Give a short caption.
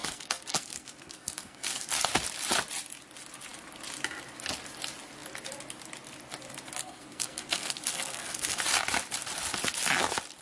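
Plastic shipping mailer crinkling and crackling as it is handled and opened, in irregular crackles with a few louder ones.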